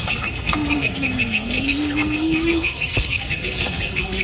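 Electric motor whine from the RC excavator, a steady tone that sags in pitch and climbs back as it works, then stops about two and a half seconds in, with a fainter whine near the end. A rapid, even high-pitched chirping, about seven pulses a second, runs underneath throughout.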